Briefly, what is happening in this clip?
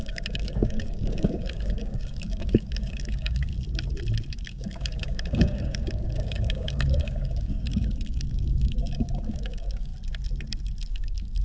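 Underwater sound heard by a camera mounted on a speargun: a steady low rumble of moving water under a constant crackle of small clicks.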